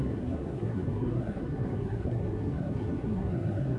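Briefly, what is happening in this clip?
Airplane cabin noise: a steady, unchanging rumble of engines and airflow, with a faint constant whine high above it.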